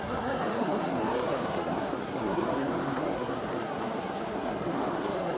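Steady rushing of sea surf and wind along a rocky shore.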